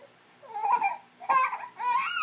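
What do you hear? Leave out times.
Baby fussing: a long string of short, whiny cries, each rising and falling in pitch, with a few brief pauses.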